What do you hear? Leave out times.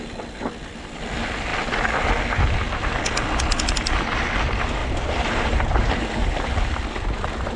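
Wind buffeting the microphone over a continuous rushing, rumbling noise, like tyres rolling over a rough dirt trail.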